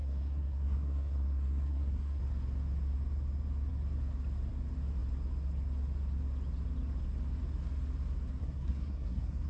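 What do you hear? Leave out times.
Motorboat under way.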